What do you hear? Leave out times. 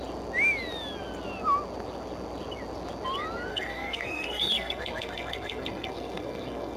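Bald eagle calling.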